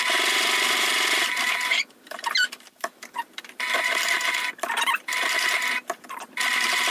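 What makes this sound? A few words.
sewing machine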